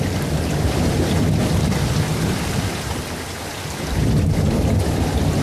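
Heavy rain beating down, with a deep rumble underneath that swells and fades. The rumble eases a little past the middle and builds again about four seconds in.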